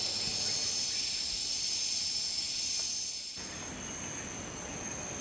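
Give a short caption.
Steady high-pitched drone of rainforest insects over a faint hiss.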